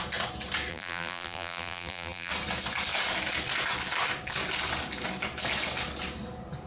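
Foil wrapper of a Pokémon card booster pack crinkling and tearing as it is pulled open by hand: a dense run of irregular crackles that stops about six seconds in.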